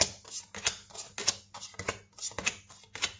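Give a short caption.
A deck of oracle cards being shuffled by hand.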